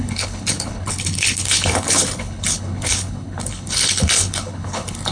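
Plastic toner bottle being opened by hand: irregular crackling and clicking as its cap and wrapping are worked loose.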